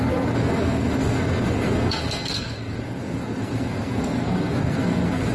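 Steady low hum of a café bar, with a few light clinks of crockery or metal about two seconds in.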